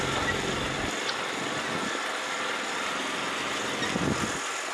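Engine and exhaust of a locally built mini sports car running as the car drives off, the sound slowly fading as it pulls away, with a brief louder burst about four seconds in.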